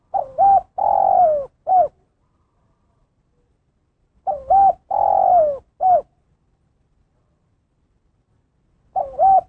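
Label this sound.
dove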